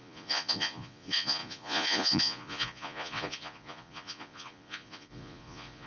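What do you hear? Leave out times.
Eating from a glass bowl with a metal spoon: scattered clicks of the spoon against the glass, with chewing between them.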